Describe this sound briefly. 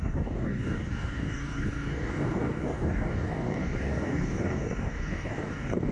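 Motorcycle engine running on the road, heard from the rider's camera with a heavy rush of wind over the microphone.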